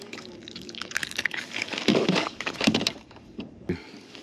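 Hands working a large speckled trout free of a landing net in a kayak: rustling and quick clicks of the net mesh, with a few dull thumps about two and three seconds in.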